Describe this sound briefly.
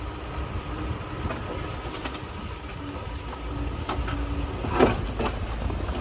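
Dump truck's diesel engine running steadily as the hydraulic hoist raises the loaded bed. Stone and soil slide out.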